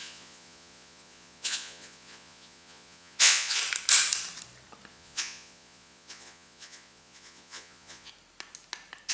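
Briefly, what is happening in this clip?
Plastic housing and gearbox of a Honeywell HR92 radiator valve controller being forced apart by hand. Irregular sharp clicks, cracks and scrapes come in clusters.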